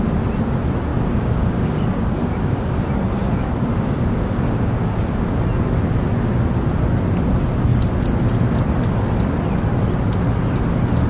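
Steady low outdoor rumble. About six and a half seconds in, a quick irregular run of crisp crunches and clicks joins it: footsteps on gravel.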